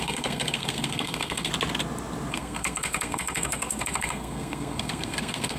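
Rapid typing on two keyboards in turn, a Cooler Master Octane membrane keyboard and a Redragon Indrah mechanical keyboard with blue switches. A softer run of keystrokes lasts about two seconds, then after a short pause comes a sharper, clickier run with a crisp high click on each keystroke.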